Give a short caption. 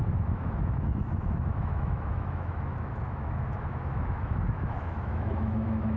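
Steady outdoor background noise, a continuous low rumble with no distinct events.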